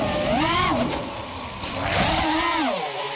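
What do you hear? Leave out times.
FPV racing quadcopter's brushless motors and propellers whining, the pitch swooping up and down with throttle changes.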